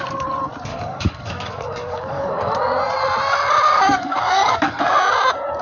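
Laying hens clucking and making drawn-out, wavering calls in the nest boxes, disturbed by a hand reaching under them for eggs, with a few sharp knocks against the nest boxes' wire floor.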